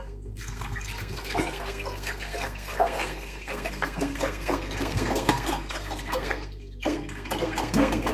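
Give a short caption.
Milk pouring from a large plastic jug into an aluminium pot, splashing as it fills.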